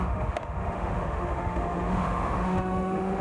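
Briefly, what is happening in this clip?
1992 Honda Civic's four-cylinder engine running steadily while the car drives.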